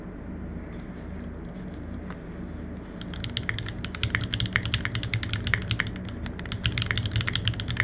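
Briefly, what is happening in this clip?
Fast continuous typing on a Monstargear Sangeo65 custom mechanical keyboard with an aluminium plate, stock pre-lubed Owlab Neon linear switches (force-break modded), modded TX stabilizers and GMK Hennessey keycaps: a dense, clacky run of keystrokes.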